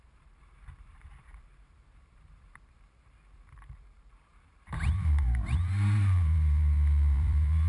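Electric motor and propeller of a foam FPV model plane, heard through the onboard camera, starting suddenly about four and a half seconds in, dipping and recovering in pitch once, then running steadily at a low pitch.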